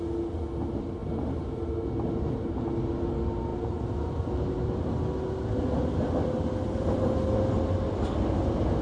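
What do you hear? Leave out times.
Toei Asakusa Line 5300 series subway car running, heard from inside the car above its VVVF inverter equipment: a steady running rumble with two steady whining tones.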